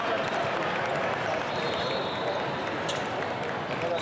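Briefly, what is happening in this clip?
Din of a busy indoor volleyball hall: many overlapping voices of players and spectators, with volleyballs being struck and bouncing on the court now and then. Short high-pitched tones sound several times.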